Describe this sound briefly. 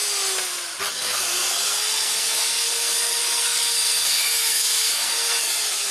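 Wooden spindle pieces are handled and knocked into place on a mitre saw bed, several sharp knocks.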